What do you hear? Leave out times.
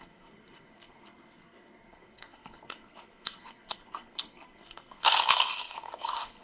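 Close-miked eating: wet chewing and smacking of rice and curry eaten by hand.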